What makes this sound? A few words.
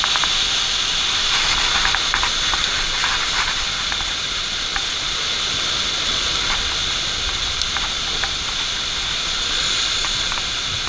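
ambient hiss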